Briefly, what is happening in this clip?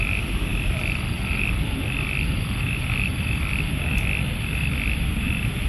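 Frogs calling after rain.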